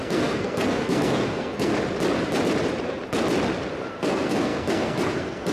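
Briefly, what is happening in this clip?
Aerial fireworks bursting in quick succession.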